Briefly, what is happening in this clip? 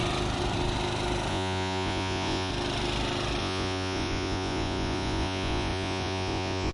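Small asphalt paver's engine running steadily at close range.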